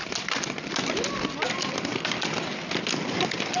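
Ski-pole tips striking asphalt as a group of roller skiers pole along a road: a quick, irregular run of sharp clicks.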